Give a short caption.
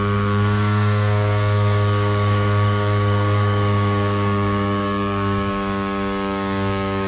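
A steady hum with many overtones, holding one pitch at an even level.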